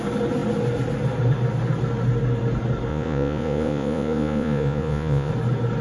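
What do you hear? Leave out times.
Electric rotary scrubbing machine running steadily, its spinning brush disc shampooing a wet, foamy rug: a constant low motor hum over an even wet scrubbing noise.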